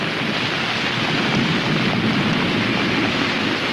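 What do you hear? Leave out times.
Steady heavy rain falling.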